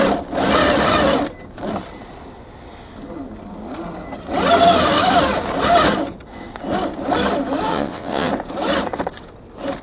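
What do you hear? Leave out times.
Electric motor and gear drivetrain of an RC4WD Trail Finder 2 1/10-scale crawler whining in bursts as it crawls up loose, rocky dirt, the pitch wavering with the throttle. There are three main bursts, with quieter gaps between them.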